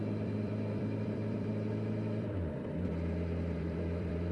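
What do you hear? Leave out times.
Kawasaki Z900RS inline-four engine through its stock exhaust, running steadily under way on the road, with three brief dips in revs that recover straight away.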